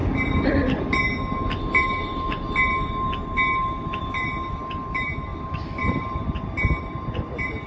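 CSX diesel locomotives rumbling slowly past below, with a locomotive bell starting to ring about a second in. The bell keeps an even beat of about two and a half strokes a second.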